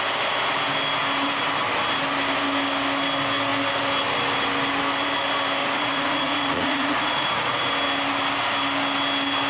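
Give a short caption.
The Denford Vertical Router's 21,000 rpm spindle motor switching on with a click and spinning up.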